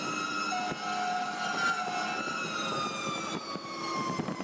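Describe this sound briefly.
Fire truck siren on an emergency response, heard from inside the cab of a Pierce Arrow XT aerial ladder truck.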